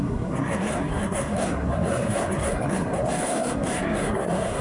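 Wooden pencil faintly scratching on paper in sketching strokes, drawing the outline of a round shape; it starts about half a second in.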